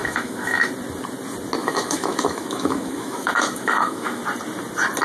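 German Shepherd puppy chewing a deer antler: irregular clicks and scrapes of teeth on hard antler, the loudest about three and a half seconds in.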